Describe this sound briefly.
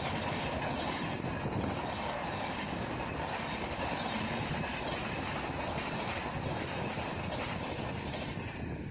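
Indian Railways WAP-7 electric locomotive and its red LHB coaches passing close at speed: a steady rush of steel wheels on rail with a clickety-clack over the rail joints.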